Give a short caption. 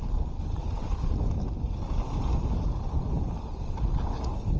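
Mountain bike riding down a dirt singletrack: a steady low rumble of tyre and wind noise on the camera, with the bike rattling over the rough trail and an occasional light click.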